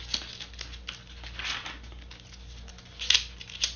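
Pages of a Bible being leafed through to find a passage: several short, crisp paper rustles a second or so apart.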